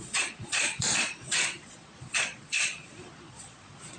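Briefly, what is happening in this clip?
Kitchen utensils clicking and knocking against a bowl or pan in a string of irregular sharp taps.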